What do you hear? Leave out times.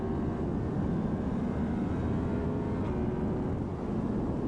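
Motorcycle engine heard from the rider's seat, pulling through the gears.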